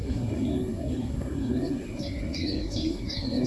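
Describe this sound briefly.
Several small birds singing, a busy mix of short chirps and trills, over a steady low background rumble.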